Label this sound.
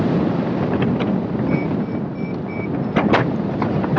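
wind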